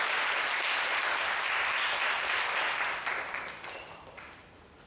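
Congregation applauding; the clapping thins out and dies away from about three seconds in.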